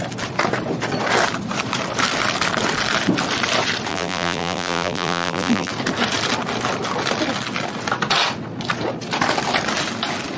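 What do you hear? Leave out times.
Paper sandwich wrappers being folded around sandwiches.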